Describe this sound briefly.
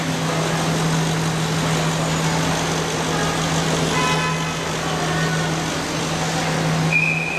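Steady low hum over general street and traffic ambience, with a few brief faint pitched sounds now and then.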